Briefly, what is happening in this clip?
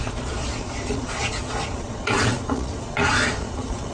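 Wooden spatula stirring and scraping thick tomato sauce around a nonstick pan, with scattered sharp knocks of the spatula against the pan.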